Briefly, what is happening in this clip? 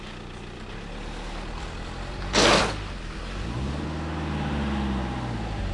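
A motor vehicle's engine running close by and getting louder.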